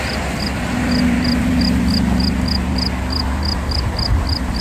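An insect chirping steadily, about three short high chirps a second, over a low rumble. A steady low drone, like a distant engine, comes in about a second in and fades out past the middle.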